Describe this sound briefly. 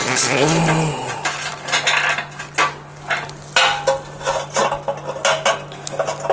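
Irregular metal knocks and clinks inside the stainless steel chamber of an autoclave sterilizer as the fitting of a new heating element is seated and tightened in the chamber base.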